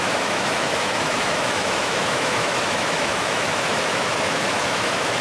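Small rocky woodland brook tumbling over stones in little cascades: a steady, even rush of water.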